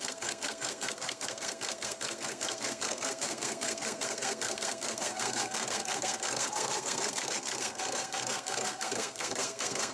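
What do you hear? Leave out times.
Brother NV2600 computerized embroidery machine stitching a design: rapid, even needle strokes over a motor whine.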